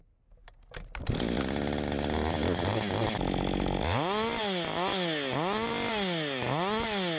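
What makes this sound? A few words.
chainsaw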